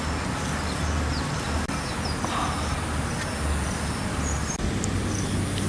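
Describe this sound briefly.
Rural outdoor ambience: scattered bird chirps over a low steady rumble.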